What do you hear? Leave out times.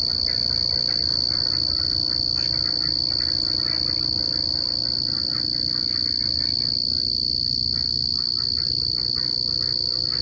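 Night chorus of crickets trilling in one steady, high, unbroken band, with fainter rapid chirping beneath it.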